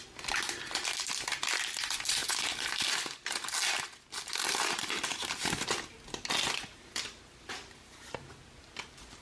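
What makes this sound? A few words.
foil wrapper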